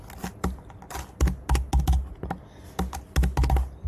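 Typing on a computer keyboard: a run of irregular keystrokes, some noticeably heavier than others.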